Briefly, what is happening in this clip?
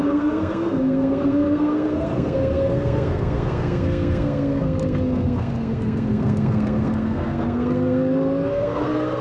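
A car engine accelerating hard through the gears.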